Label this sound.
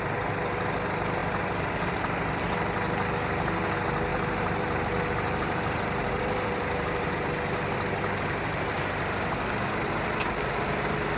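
truck engine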